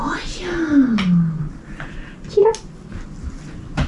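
Soft, half-whispered praising speech to a dog, with a long falling drawn-out syllable in the first second or so and a short higher utterance near the end.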